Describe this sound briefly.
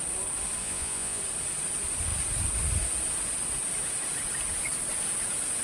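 Steady, high-pitched insect drone, one unbroken tone held throughout.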